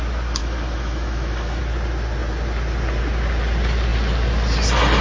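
Steady low outdoor rumble with a faint hiss, slowly growing louder, with one short click about half a second in and a brief rustle near the end.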